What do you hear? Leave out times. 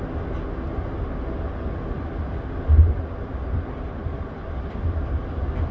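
Steady low rumble of an aircraft rolling under tow, heard from inside the aircraft.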